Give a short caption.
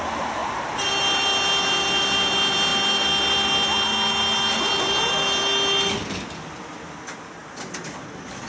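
Tram car at a stop.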